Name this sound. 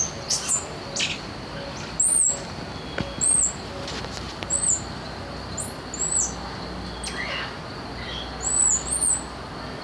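squirrel monkey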